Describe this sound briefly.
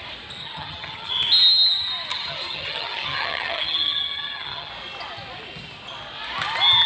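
Youth volleyball rally in a large gym hall: players calling and shouting, the ball thudding off arms and hands, and a few short high squeaks from shoes on the court.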